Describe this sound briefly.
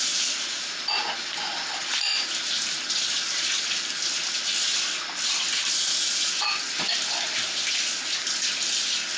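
A ragdoll cat crunching dry kibble: irregular sharp crunches and clicks as it bites and chews the pellets from a plastic bowl.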